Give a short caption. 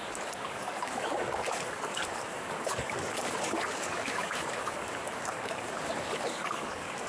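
River water moving and lapping around an inflatable packraft canoe, with soft paddle strokes dipping into the water and small splashes here and there.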